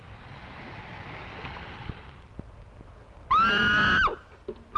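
A woman screams once, loud and high on one held pitch, for under a second about three and a half seconds in. Before it there is a fainter rushing hiss for the first two seconds or so.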